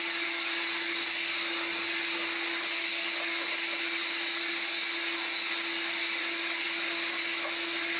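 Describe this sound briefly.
AEG HX6-30STM cordless handheld vacuum cleaner running steadily, its motor giving a constant pitched hum over a rush of air as it sucks up loose dirt.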